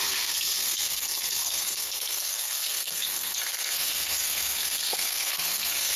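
Marinated chicken legs sizzling in hot oil in a frying pan as they are laid in one after another, with a sudden burst of sizzling as the first piece goes in, then a steady sizzle with small crackles.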